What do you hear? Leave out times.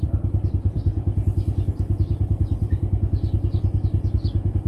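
An engine idling steadily, an even low throb that does not change.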